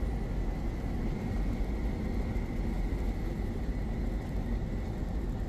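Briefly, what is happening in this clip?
Steady engine and tyre noise inside a semi-truck cab at highway speed, a dense low rumble with a faint steady high whine over it.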